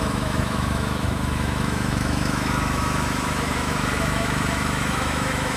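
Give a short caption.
A steady low engine hum, an even motor drone with no change in speed.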